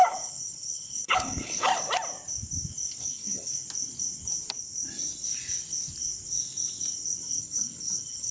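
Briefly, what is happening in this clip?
Crickets chirping in a steady, fast-pulsing high chorus, with scattered clicks and knocks from the metal hooks of a longline being handled on a box rim.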